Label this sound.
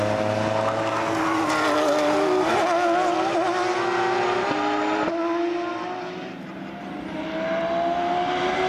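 race car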